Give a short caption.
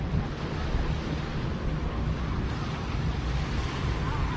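Sea waves washing onto the rocky shore and beach below, heard as a steady rushing.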